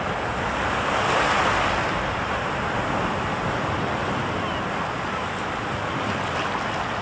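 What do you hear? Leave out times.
Sea waves washing onto a shore in a steady rush of surf, with wind.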